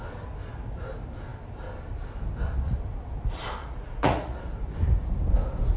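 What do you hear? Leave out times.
Heavy rhythmic breathing during handstand push-ups.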